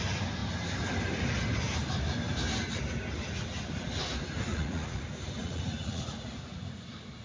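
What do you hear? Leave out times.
Container train wagons rolling past on the rails.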